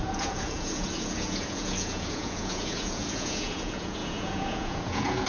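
Water running for about three seconds, then a sharp knock near the end.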